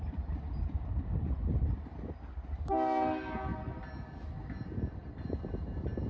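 A diesel freight locomotive's horn gives one short blast about three seconds in, over the low rumble of the approaching train.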